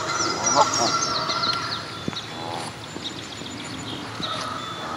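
Canada geese giving short calls a few times: about a second in, near three seconds and near the end. High thin chirps come in quick succession in the first second and a half.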